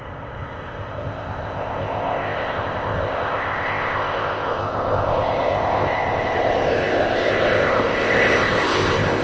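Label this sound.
jet airliner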